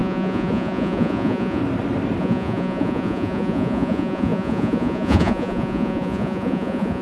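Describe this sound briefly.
Steady road and engine noise heard from inside a moving car's cabin, with a low hum.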